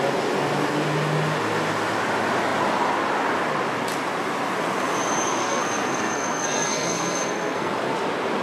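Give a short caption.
Iyo Railway trams running through a busy city street alongside steady road traffic, with cars and a truck passing close.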